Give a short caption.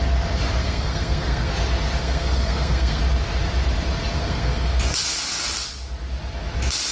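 Electric arc welding on rebar.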